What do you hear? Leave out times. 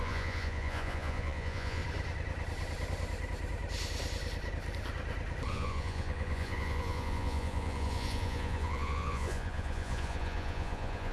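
Honda Africa Twin CRF1000's parallel-twin engine pulling away and riding at low speed.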